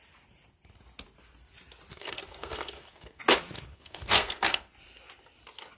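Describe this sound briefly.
Rummaging and handling noise: rustling and scraping with scattered clicks and knocks.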